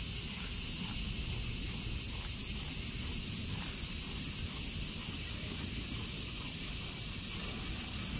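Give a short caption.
Steady, high-pitched drone of insects.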